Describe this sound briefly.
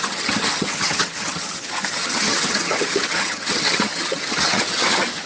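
Clear plastic sheet crinkling and rustling as ferrets scrabble on and under it, with irregular small clicks and patter across the wooden floor.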